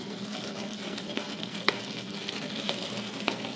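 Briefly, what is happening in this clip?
A straw stirring an iced coffee in a plastic cup, ice clicking and rattling against the sides, over a steady hiss and low hum.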